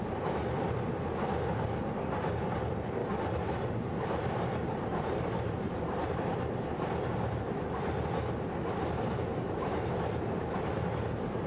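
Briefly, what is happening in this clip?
Container freight train behind an EF210 electric locomotive crossing a railway bridge: wheels clattering over the rail joints in a fast, steady clickety-clack over a heavy rumble.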